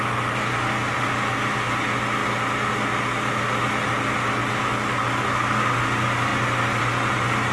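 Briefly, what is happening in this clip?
Food processor motor running steadily as it blends beet hummus.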